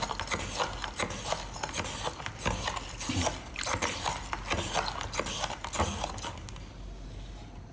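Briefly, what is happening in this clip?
A kitchen knife stirring salt that has not yet dissolved into water in a plastic measuring jug: fast, continuous scraping and clicking of the blade and salt against the jug's bottom and sides.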